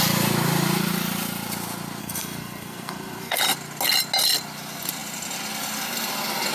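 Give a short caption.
Cleaver chopping fish on a wooden block.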